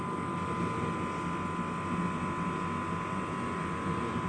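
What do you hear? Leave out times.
Steady background noise: a constant high-pitched whine over a low hum, unchanging throughout.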